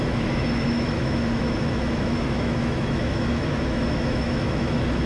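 Steady flight-deck noise of a turboprop airliner on final approach: the engines and propellers hum steadily, with a faint high whine over the rush of air past the cockpit.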